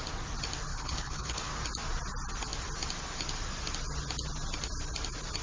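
Steady hiss and low hum of an open microphone, with faint ticking.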